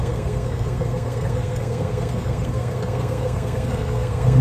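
A steady low hum runs throughout, with faint liquid sounds as tomato juice is drained from a can of diced tomatoes.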